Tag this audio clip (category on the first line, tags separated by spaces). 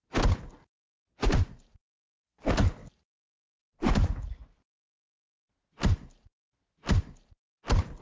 Sound effects > Human sounds and actions
bag hand box military fight hit fist punchingball judo melee boxing impact karate duel attack battle body-hit kick train punch agression hands body impacts hits army training punching